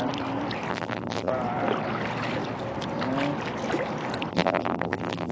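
Kayak paddling: a double-bladed paddle stroking through the water on alternate sides, with water splashing and dripping off the blades in many small sharp ticks over a steady rush of water.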